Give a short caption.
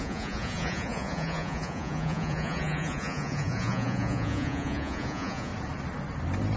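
Road traffic: vehicle engines running and cars passing on a wet road, a steady rushing noise throughout.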